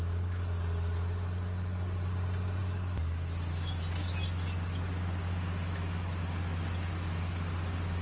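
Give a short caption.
Crawler bulldozer's diesel engine running steadily while it clears land.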